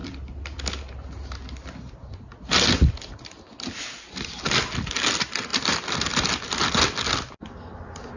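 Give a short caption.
Plastic poly mailer bag being slit with a pocket knife, torn open and handled.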